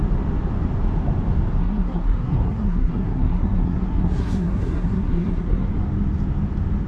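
Steady low rumble of tyre and road noise inside the cabin of a Citroen C5 Aircross plug-in hybrid driving at a steady speed.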